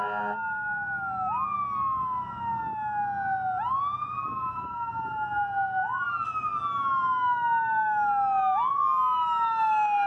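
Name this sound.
ambulance siren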